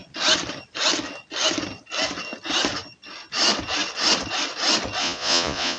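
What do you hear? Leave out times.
Underclocked iRobot Roomba running on carpet.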